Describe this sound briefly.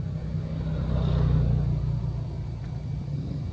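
Steady low traffic rumble.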